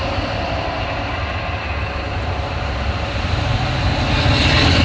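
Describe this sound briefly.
A vehicle passes by.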